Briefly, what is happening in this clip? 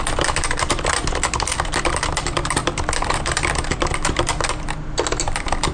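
Continuous typing on a Cooler Master NovaTouch keyboard in a Norbatouch case: Topre switches with unlubed sliders, lubed stabilizers and GMK Classic Retro keycaps, a dense run of keystrokes broken by a few short pauses.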